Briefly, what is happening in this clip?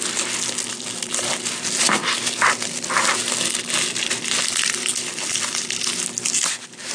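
Thin clear plastic packaging bag crinkling and rustling as it is handled and pulled at.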